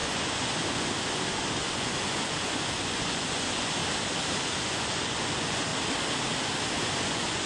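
Muddy flash-flood water pouring over a rock ledge waterfall in a desert wadi: a loud, steady rush.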